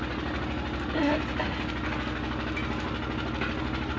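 Stationary diesel engine, the 'Peter' engine that drives a farm tube well, running steadily with an even rapid beat.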